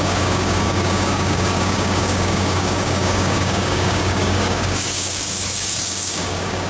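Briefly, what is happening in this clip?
Okamoto ACC-84EX CNC surface grinder running: a steady machine hum with hiss.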